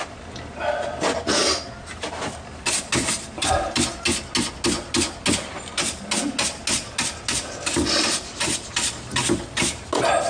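Stiff-bristled hand brush scrubbing sawdust off an oak bowl and the lathe bed: a few strokes, then quick, even strokes about three a second from about two and a half seconds in.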